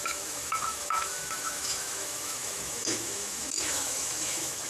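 Hot oil and masala sizzling steadily in an iron kadhai as a wet spice paste is scraped in from a steel bowl and stirred, with about five sharp clinks of the steel spatula against the bowl and the wok, the loudest about a second in.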